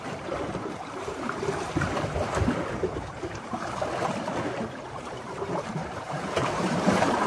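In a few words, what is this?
sea waves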